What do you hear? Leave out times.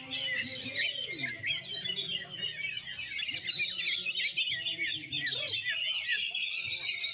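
Many caged greater green leafbirds (cucak ijo) singing at once in a dense, unbroken chorus of chirps, trills and whistled phrases, as at a songbird contest. A low murmur of people's voices runs underneath.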